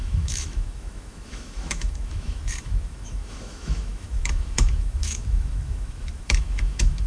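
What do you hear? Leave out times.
Small hand ratchet clicking in short, irregular runs as the head bolts of a Sanden 709 A/C compressor are run down and snugged by hand, over a steady low rumble.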